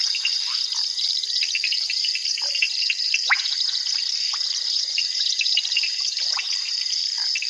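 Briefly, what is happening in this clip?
Night chorus of crickets and frogs: a steady high-pitched insect trill.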